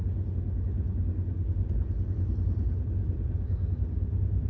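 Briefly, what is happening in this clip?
Passenger train running at speed, heard from a coach window: a steady low rumble of wheels on the rails.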